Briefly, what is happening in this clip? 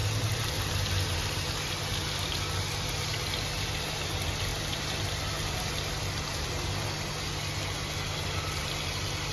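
Steady rushing noise with a low hum throughout.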